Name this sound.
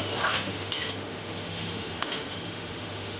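frying pan stirring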